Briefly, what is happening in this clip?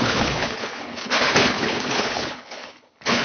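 Crumpled packing paper rustling and crinkling in a cardboard box as hands dig through it.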